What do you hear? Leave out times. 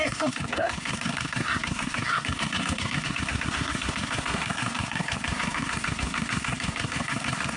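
Kubota walking tractor's single-cylinder diesel engine running steadily with an even, rapid beat while it drives its wheels in deep paddy mud.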